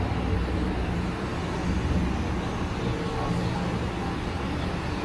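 Steady low rumble of city background noise, even throughout, with no sudden sounds standing out.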